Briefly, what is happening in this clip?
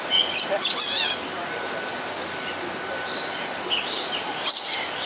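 Birds chirping and calling: many short, high chirps in irregular clusters.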